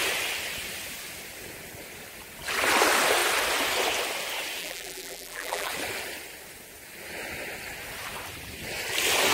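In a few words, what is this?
waves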